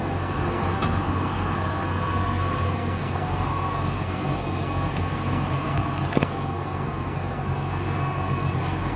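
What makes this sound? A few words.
machinery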